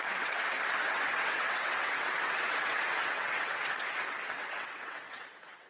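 Audience applause, a dense steady clapping that fades out over the last two seconds.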